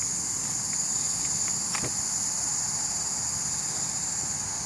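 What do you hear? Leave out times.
Steady high-pitched drone of insects.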